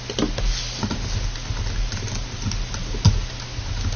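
Typing on a computer keyboard: a run of soft, quick key clicks, with one louder keystroke a little after three seconds.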